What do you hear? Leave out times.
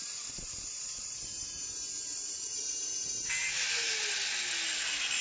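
Bosch angle grinder with a thin cutting disc cutting a groove into the edge of a seized rear-beam mounting bolt head.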